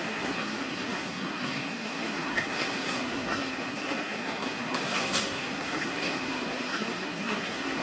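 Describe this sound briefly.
Freight train's loaded flatcars rolling steadily past, the wheels on the rails giving a continuous rumble and rattle with scattered brief high squeaks.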